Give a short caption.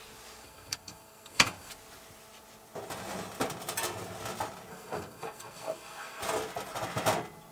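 Metal clanks and rattles of a lantern frame being hung and moved on a wire oven rack, over the steady hum of a running oven.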